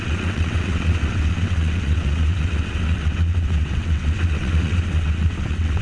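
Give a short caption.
Helicopter in steady flight: its engine and rotors running at an even, loud drone, with a low hum beneath and a steady hiss above.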